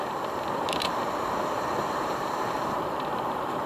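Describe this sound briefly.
Motorcycle engine running at low road speed from an on-bike camera, with wind rushing over the microphone.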